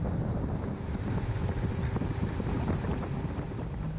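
Wind buffeting the microphone of a camera on a boat running at speed across calm water, with the rush of the water and the boat's motor beneath it. About four seconds in the sound changes to a steadier, even engine hum.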